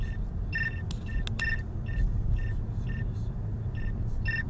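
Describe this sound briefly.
Radar detector alarm picking up a Ramer speed radar.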